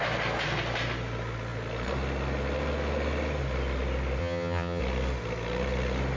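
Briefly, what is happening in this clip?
Norcar A72 mini loader's diesel engine running and revving up and down as the loader drives and works its hydraulics.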